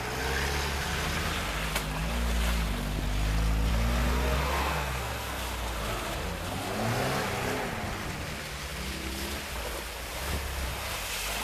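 Lada Niva 4x4s driving past one after another through deep mud, their engines revving up and down under load, with tyres churning and splashing through the mud.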